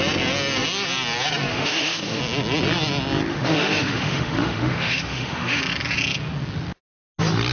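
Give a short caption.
Dirt bike engines racing on a motocross track, revving up and down as the bikes pass, with two brief dropouts where the sound cuts out.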